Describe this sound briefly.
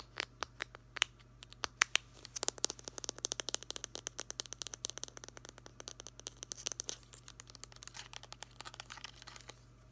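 Fingernails tapping and scratching on a small plastic Mod Podge bottle and its white cap.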